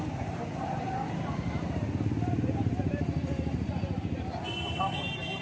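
A motorcycle engine running close by, its pulsing rumble loudest around the middle, over the voices of a marching crowd.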